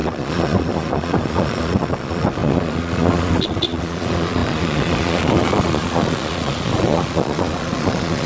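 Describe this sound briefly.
Wind buffeting the microphone of a phone held on a moving two-wheeler, over the road noise of traffic and engines.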